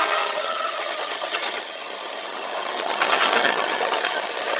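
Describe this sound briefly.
A Canadian Pacific freight train's GE diesel locomotive sounds its horn at a level crossing.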